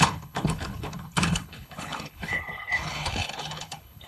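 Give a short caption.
Door being opened by its knob.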